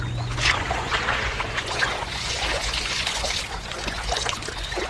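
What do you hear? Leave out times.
African elephants drinking at a waterhole: water trickling and splashing from their trunks, in a run of irregular splashes.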